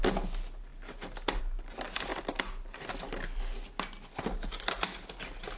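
Small cardboard product box being opened by hand: fingers picking at the seal and pulling the flaps open, with irregular scraping, tapping and crinkling of the packaging.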